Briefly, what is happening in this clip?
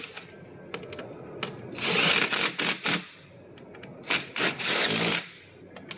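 A cordless impact driver with a socket extension runs in about eight short hammering bursts, driving 3/8-inch bolts into freshly tapped holes in a steel door frame to hold a door-stop bracket.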